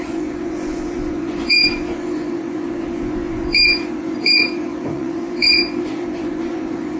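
Control-panel key beeps of a CNY computerized embroidery machine as its buttons are pressed to load and select design files: four short, high-pitched beeps over a steady low hum.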